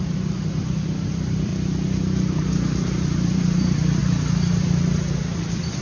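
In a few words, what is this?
engine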